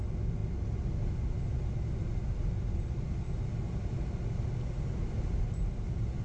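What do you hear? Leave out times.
Steady low rumble of a car driving along a paved road, engine and tyre noise heard from inside the cabin.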